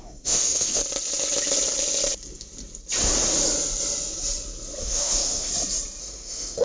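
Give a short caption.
Tempering sizzle in an aluminium pot.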